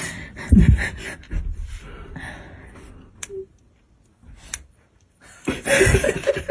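Muffled breathing and stifled laughter close to the microphone, with a low thump about half a second in. Two sharp clicks come in the middle as the buttons of a car key fob are pressed, and the stifled laughing picks up again near the end.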